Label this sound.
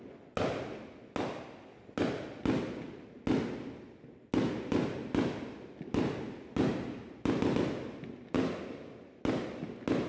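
fireworks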